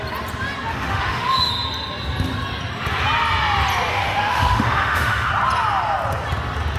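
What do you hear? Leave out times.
A volleyball rally in a large echoing sports hall: the ball being struck and bouncing, with players and spectators calling out.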